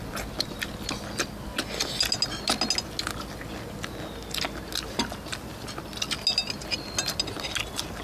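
People chewing and smacking their lips while eating roast chicken with rice: an irregular scatter of short sharp clicks and smacks, thickest about two to three seconds in and again around six and a half seconds in.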